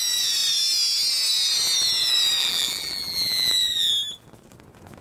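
Several small ground fireworks burning at once and spraying sparks, giving high shrill whistles that slide slowly down in pitch. The whistles stop together about four seconds in, leaving a few faint ticks.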